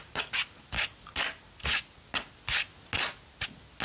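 A quick, uneven run of short, sharp scratching strokes on a hard object, about three a second.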